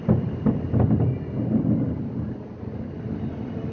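Aerial fireworks shells bursting: four booms in quick succession in the first second and a half, then a rolling rumble of further bursts.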